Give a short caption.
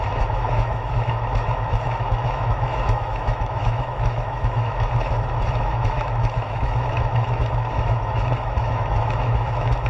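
Steady wind buffeting and rolling vibration picked up by a handlebar-mounted GoPro Hero 4 as a bicycle rides along a concrete path. It is a loud, even, low rumble with a few faint clicks from bumps in the path.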